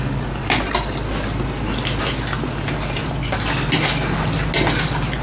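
Eating sounds: chewing, with sharp clinks of a fork and chopsticks against plates about half a second in and again, loudest, about four and a half seconds in.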